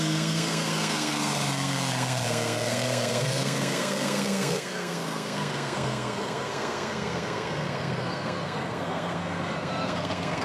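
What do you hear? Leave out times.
Classic super stock John Deere pulling tractor's turbocharged diesel engine running at full power under the load of a weight-transfer sled, its pitch climbing, sagging and climbing again as it loads down.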